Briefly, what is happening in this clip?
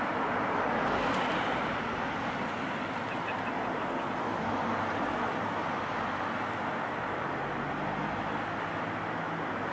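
Race convoy of team cars passing one after another, a steady rush of engine and tyre noise that swells as each car goes by.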